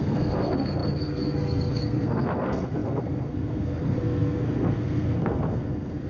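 Ferry engine running with a steady drone, over water rushing in the wake and a few gusts of wind on the microphone.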